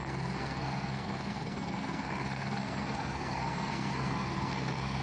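A helicopter running on the helipad: a steady engine and rotor drone with a low hum, growing slightly louder after about four seconds.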